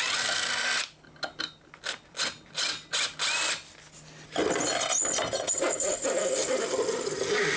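Power tool run in two long bursts at the ATV's primary clutch, with scattered metal clicks between them, as the CVTECH clutch is fastened on.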